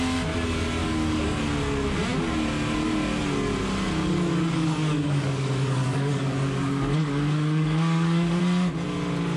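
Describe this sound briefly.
Chevrolet Opala race car engine running hard and accelerating.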